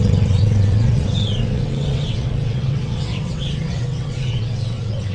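A motor vehicle's engine runs with a low steady hum that slowly fades away, while small caged birds chirp faintly a few times.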